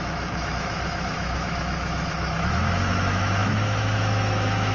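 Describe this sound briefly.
The four-cylinder turbo diesel engine of a 2002 Case 40XT skid steer running steadily near idle.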